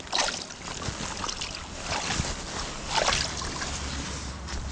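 River water sloshing and splashing, with three louder splashes in the first few seconds. A low wind rumble on the microphone comes in over the second half.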